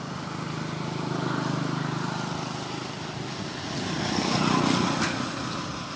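A distant engine droning steadily, swelling louder about four and a half seconds in as it passes, with a single click near the swell.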